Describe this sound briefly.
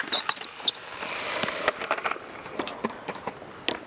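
Skateboard wheels rolling on smooth concrete, with scattered sharp clacks of the board and trucks hitting the ground.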